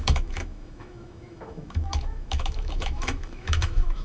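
Computer keyboard keystrokes: a few key presses at the start, a pause, then a quicker run of typing from about two seconds in.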